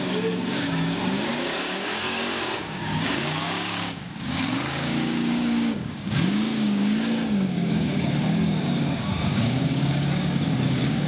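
Lifted mud-bog truck's engine revving hard, its pitch rising and falling again and again as it pushes through deep mud. The engine sound drops briefly twice, about three and a half and five and a half seconds in.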